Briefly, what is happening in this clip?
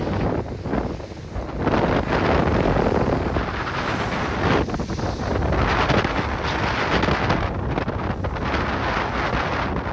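Wind buffeting the microphone over the rush of water along the hull of an IMOCA 60 racing yacht sailing fast through the sea.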